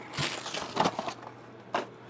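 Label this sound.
plastic wrap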